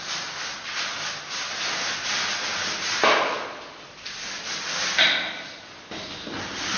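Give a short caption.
Paint roller loaded with wet paint, rolled back and forth over plastered walls and ceiling: a repeated rasping swish with each stroke.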